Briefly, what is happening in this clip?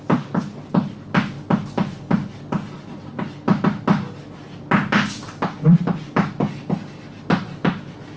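Chalk writing on a chalkboard.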